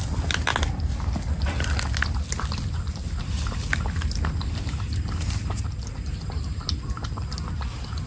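A cat lapping milk from a bowl: faint, quick wet clicks of the tongue, with a couple of sharper clicks about half a second in.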